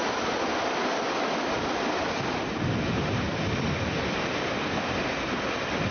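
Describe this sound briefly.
A train moving through the station, its wheels rumbling and clattering on the rails.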